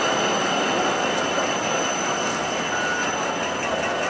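A Helsinki city tram running on its rails as it pulls away, with a thin steady high squeal from the wheels, growing fainter as it moves off.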